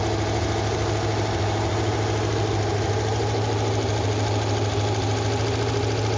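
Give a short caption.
Rebuilt Ford 302 small-block V8 running on an engine stand, idling steadily just after it catches.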